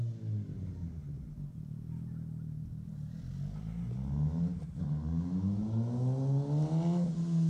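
Suzuki K8 (2008 model year) sport motorcycle engine. Its pitch drops as the bike moves off, then climbs steadily and grows louder as it comes back toward the camera, and drops again near the end as it goes past.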